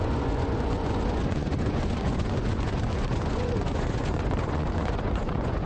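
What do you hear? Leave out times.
Can-Am Outlander 850 XMR's Rotax V-twin running flat out in high range on its stock CVT clutching at about 65 mph, with wind rushing over the microphone.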